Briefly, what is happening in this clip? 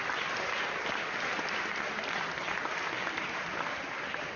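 Audience applauding.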